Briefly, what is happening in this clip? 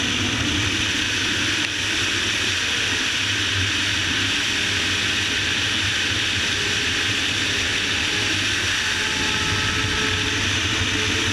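Inline-four sport bike engine running hard at highway speed under heavy wind rush on the microphone.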